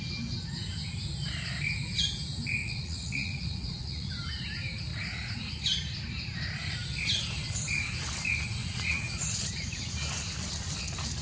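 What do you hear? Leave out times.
Forest ambience: a steady, high-pitched insect drone, with birds chirping in short repeated phrases throughout, over a low rumble.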